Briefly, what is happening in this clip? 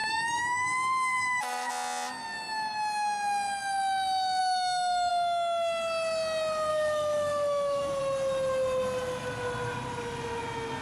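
Fire apparatus sirens on a Code 3 run. A siren spins up quickly and winds down slowly in long wails.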